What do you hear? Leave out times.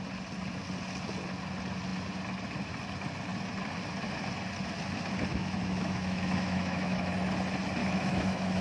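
Kubota DC70 rice combine harvester running steadily as it cuts rice.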